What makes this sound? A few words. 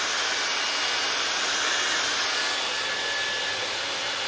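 hair dryer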